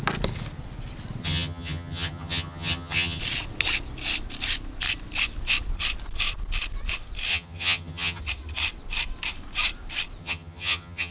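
Dried arrowroot flour being worked through a sieve: quick, regular rasping strokes, about three or four a second, starting about a second in.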